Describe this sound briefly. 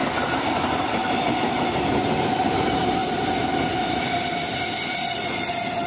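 Freight train sounding a few short blasts on its horn.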